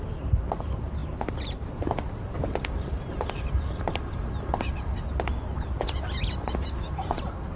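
Footsteps on stone paving at an even walking pace, about three steps every two seconds, with a few short bird chirps. A steady high-pitched drone runs under them and cuts off shortly before the end.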